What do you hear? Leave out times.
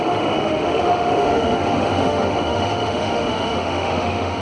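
EMD WDP4D diesel locomotive, with its two-stroke V16 engine, running slowly past as it pulls into the platform.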